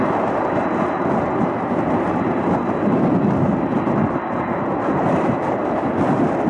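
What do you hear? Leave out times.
Boeing 747 freighter's four jet engines running at taxi power: a steady, loud rumbling hiss with a faint high whine over it.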